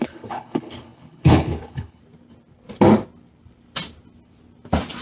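Cardboard boxes being handled and set down: a few short knocks and scuffs, with the loudest thud about three seconds in.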